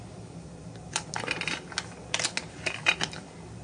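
Thin clear plastic zip-lock bag crinkling in a few short crackles, starting about a second in, as a hand turns the silver coin inside it.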